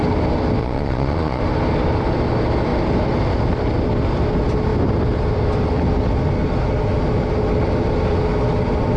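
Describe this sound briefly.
MAN LE280B 4x4 truck's diesel engine running on the move, with road noise.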